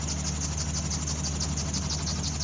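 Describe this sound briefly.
Gyroplane engine running steadily with the throttle pulled back for a practice forced-landing glide, with rotor and airflow noise, heard from the cockpit: a constant low drone under a high hiss with a fast flutter in it.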